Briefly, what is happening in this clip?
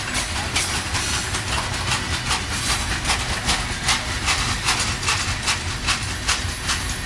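Freight cars loaded with waste containers rolling past in a CSX train: a steady low rumble with the wheels clicking over the rail joints.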